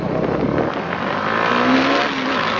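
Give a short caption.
Motorcycle engine and wind rush while riding.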